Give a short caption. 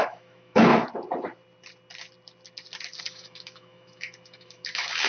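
A small cardboard trading card box being opened and a plastic-wrapped card pack handled and torn open.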